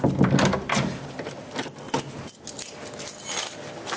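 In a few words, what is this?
keys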